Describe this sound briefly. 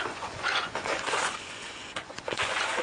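Handling noise: a thin plastic bag and a paper leaflet rustle in a few short bursts as they are moved about.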